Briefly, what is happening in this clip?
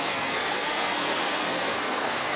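Steady wash of outdoor noise.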